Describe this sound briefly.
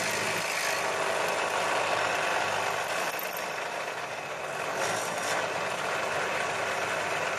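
Drill press boring into a solid copper bar.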